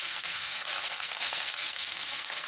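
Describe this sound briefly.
Fresh curry leaves and mustard seeds spluttering in hot ghee as a tadka is tempered: a loud, dense run of rapid crackles and pops over a steady sizzle.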